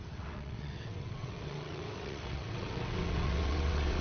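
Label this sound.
vehicle engine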